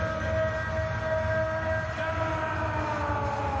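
A man's voice holding one long, drawn-out 'ooh' that sinks slowly in pitch, with steady crowd noise beneath.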